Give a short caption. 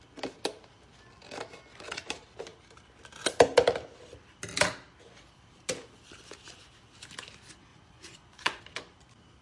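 Scissors cutting through the rim of a plastic yogurt tub to remove its base.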